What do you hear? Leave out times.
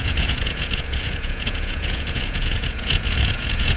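Steady wind rush and low buffeting on the onboard camera of a Honda Africa Twin 1100 (CRF1100L) motorcycle cruising at about 90 km/h, with the bike's parallel-twin engine running underneath.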